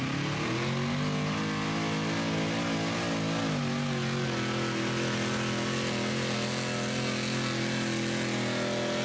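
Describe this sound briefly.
Chevrolet square-body pickup's engine running hard at high revs under heavy load as it pulls a weight-transfer sled across dirt.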